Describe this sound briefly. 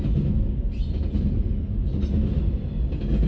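Double-stack intermodal freight train rolling past: a steady low rumble of steel wheels on rail, heard from inside a car.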